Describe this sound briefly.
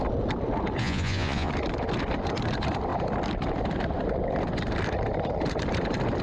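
Wind rushing over an action camera's microphone on a road bicycle in motion, a steady low rumble with many small clicks and rattles running through it.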